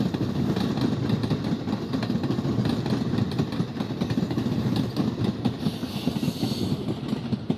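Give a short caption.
A train running past at close range, its wheels clattering steadily over the rail joints.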